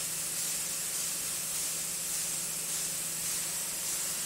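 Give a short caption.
Running bottle case-packing machine and conveyor line: a steady hiss and machine hum.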